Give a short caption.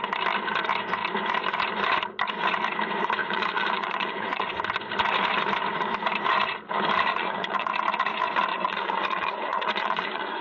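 Automatic pet feeder running without stopping, its motor whirring and dry kibble clattering out in a dense rattle, heard through a small camera microphone.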